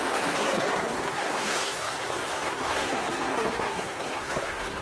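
Water churning and splashing as someone wades through shallow river water: a steady rushing noise with a few small ticks.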